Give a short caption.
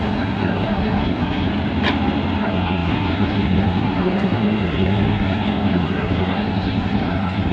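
Diesel engines running steadily: a Volvo EW130 wheeled excavator digging and farm tractors idling.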